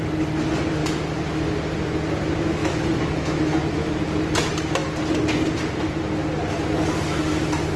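A steady low mechanical hum, with a few sharp clicks scattered through it, the loudest about four and a half seconds in.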